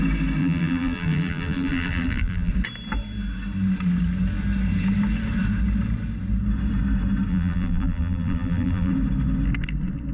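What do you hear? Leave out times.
Continuous loud low rumble of riding along a paved trail, with a wavering hum that rises and falls, from the moving ride and the air rushing past the camera's microphone.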